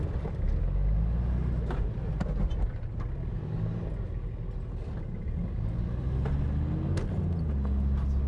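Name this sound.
SUV engine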